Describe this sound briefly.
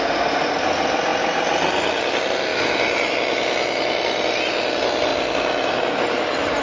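Simulated diesel-truck engine sound from the onboard sound module of a radio-controlled MAN race-truck transporter.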